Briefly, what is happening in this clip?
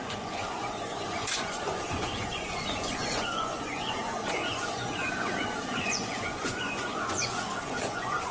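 Outdoor ambience of many birds chirping and calling at once over a steady background hum.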